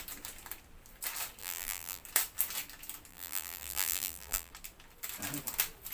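Small clear plastic bag crinkling and crackling irregularly as fingers work at it, trying to get it open.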